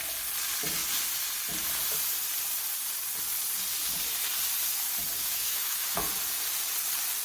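Corn tortilla soaked in red chile sauce sizzling steadily as it fries in hot oil in a skillet, with a few faint knocks of the spatula against the pan.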